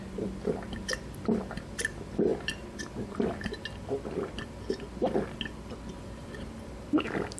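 A person gulping a drink from a glass jar, one swallow about every half second. A few sharper mouth clicks come near the end.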